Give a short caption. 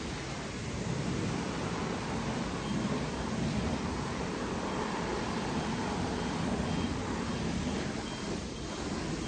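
High-pressure spray wand at a self-serve car wash, hissing steadily as it sprays water over the car's bodywork.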